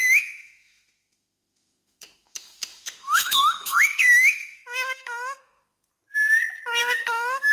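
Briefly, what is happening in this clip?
Ringneck parakeet talking and whistling.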